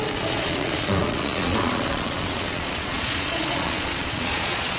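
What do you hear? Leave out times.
Steel fabrication workshop din: a steady hiss with crackling and mechanical clattering.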